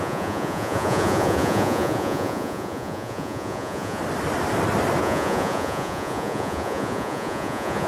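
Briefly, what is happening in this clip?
Ocean surf: waves breaking and washing in.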